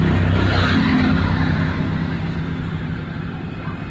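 Car engine running with a steady low hum, with a louder rush of vehicle noise that peaks about a second in and then eases off.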